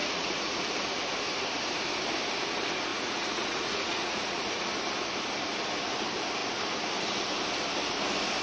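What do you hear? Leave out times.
Automatic corrugated-carton folder gluer running.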